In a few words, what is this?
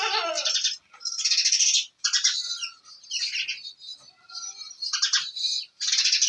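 goat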